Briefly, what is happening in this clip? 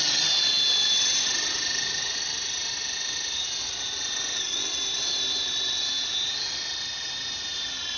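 Battery-powered F45 radio-controlled helicopter in flight: a high-pitched electric motor whine with rotor whirr, wavering in pitch as the throttle changes.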